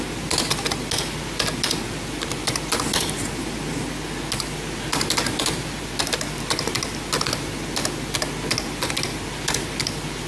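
Typing on a computer keyboard: irregular key clicks, with a short pause about three and a half seconds in.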